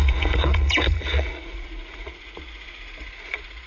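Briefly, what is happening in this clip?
Wind buffeting and road rumble on a handlebar-mounted camera's microphone while riding a road bicycle over paved streets, with scattered knocks from bumps.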